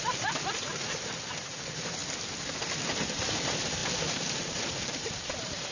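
Heavy rain mixed with hail pelting the pavement and car in a dense, steady hiss.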